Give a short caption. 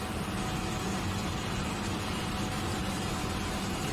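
TG-CC-200 kitchen waste composting machine running, its motor turning the mixing shaft through the compost.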